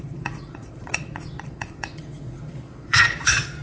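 Light clinks of a utensil against a small ceramic dish as minced garlic is scraped out of it into a pot: a run of faint clicks, then two louder knocks about half a second apart near the end.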